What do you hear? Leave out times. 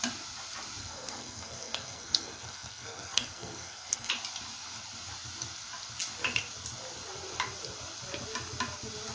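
Jalebi batter frying in shallow hot ghee: a faint, steady sizzle with irregular sharp crackles and pops.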